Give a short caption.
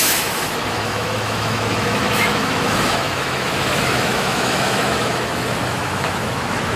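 A flatbed tow truck's engine running over steady road traffic noise.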